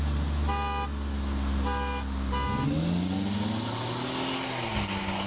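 Supercharged Ford SVT Lightning V8 droning steadily, heard from inside the cab, while a horn gives three short toots about a second apart. Then the engine's revs climb for about two seconds as the truck accelerates, and drop back and settle near the end.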